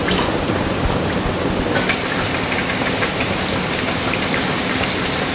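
Chirote pastries deep-frying in oil on low heat: a quiet, steady sizzle with scattered crackles of bubbling oil.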